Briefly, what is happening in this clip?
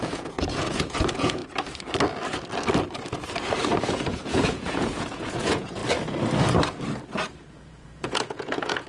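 Cardboard box and plastic packaging being handled and opened.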